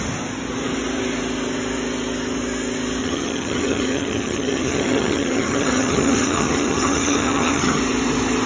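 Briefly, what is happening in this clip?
Pressure washer spraying a car's steel wheel and door panel: a steady hiss of the water jet over the even hum of the washer's pump.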